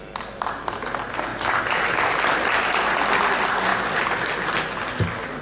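Audience applause: a few scattered claps at first, building to steady clapping and then dying away near the end. A brief low thump sounds shortly before the clapping ends.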